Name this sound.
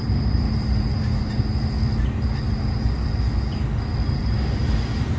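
ambient noise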